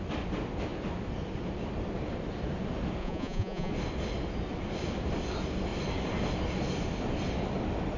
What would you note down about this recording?
NYC, metro train trip from grand central station to wall street; passengers, announcements, doors;